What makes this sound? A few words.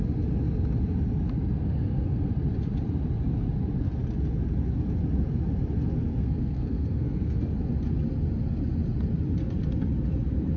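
airliner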